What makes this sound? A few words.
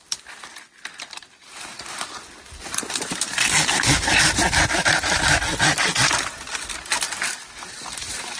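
pruning saw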